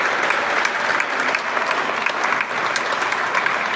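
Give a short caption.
A small seated audience applauding steadily, with single sharp claps standing out from the patter.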